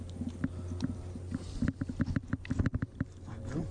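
Fillet knife working through a tripletail's tough, scaly skin: a run of short clicks and scrapes that comes faster from about halfway through, over a steady low hum.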